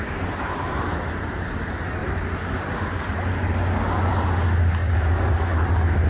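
Road traffic at a busy street junction, with a car passing close by; its engine and tyre rumble swell over the second half of the clip.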